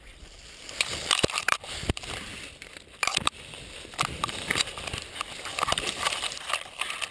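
Wind rush on the microphone gives way about half a second in to dry brush and twigs crackling and snapping, in a dense string of sharp clicks with a few louder snaps, as the paraglider comes down into the bushes.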